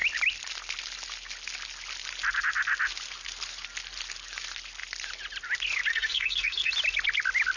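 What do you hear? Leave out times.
Songbirds singing.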